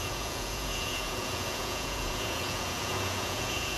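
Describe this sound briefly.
Audi 1.8 TFSI four-cylinder turbo petrol engine idling erratically and hunting. The rough idle comes from an intake air leak (fault code P2279), which the mechanic puts down to a ruptured diaphragm in the PCV breather valve.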